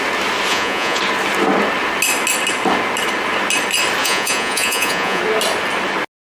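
A run of about a dozen quick, light clinks of something small against a ceramic coffee mug, over a steady room hum; the sound cuts off to silence near the end.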